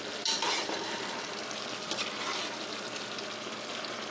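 Ground beef sizzling as it browns in a pot, with a spoon stirring and scraping through the meat about half a second in.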